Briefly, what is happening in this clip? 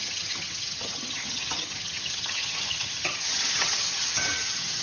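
Freshly added chopped onions sizzling in hot oil in a kadai, tempered with mustard seeds and cumin, a steady frying hiss.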